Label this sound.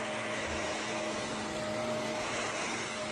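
vacuum cleaner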